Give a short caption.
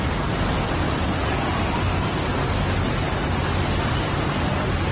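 Steady din of a garment factory floor: many industrial sewing machines running at once, heard as a continuous even noise with a low hum underneath.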